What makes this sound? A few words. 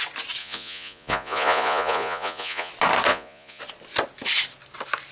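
paper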